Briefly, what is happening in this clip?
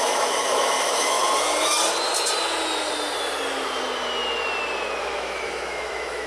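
A 14-inch dry-cut metal chop saw grinds through a steel railroad rail.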